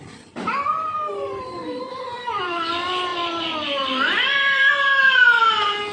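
Domestic cat caterwauling: one long, drawn-out yowl starting about half a second in, wavering and sliding in pitch, rising about four seconds in and dropping lower at the end. It is a territorial threat call to a rival cat.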